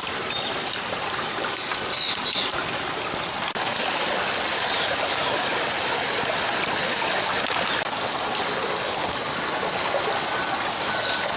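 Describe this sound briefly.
Steady rush of a small forest stream running, with scattered small clicks and a few faint high chirps over it.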